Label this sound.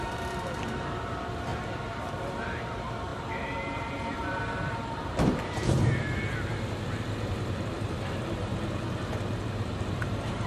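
car engine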